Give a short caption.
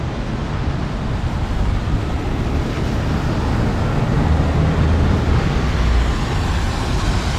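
Rainy city street ambience.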